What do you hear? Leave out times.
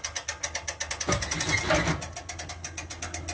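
Boat trailer winch ratchet clicking rapidly and evenly as the strap pays out while a boat is shoved back off the trailer.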